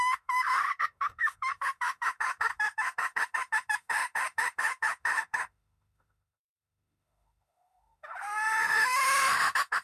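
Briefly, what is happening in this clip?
Junglefowl hen calling.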